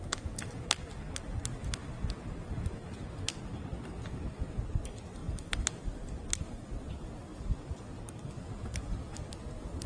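Split-log wood fire crackling, with irregular sharp pops and snaps over a low, steady rumble.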